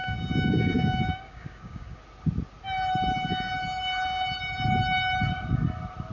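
Vande Bharat Express train horn sounding in two long steady blasts. The first is already sounding and stops about a second in; the second starts about two and a half seconds in and lasts about three seconds. A gusty low rumble runs underneath.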